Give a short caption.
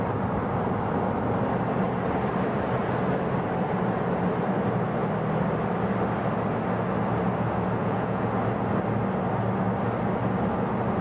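Steady road and engine noise of a car heard from inside its cabin while driving.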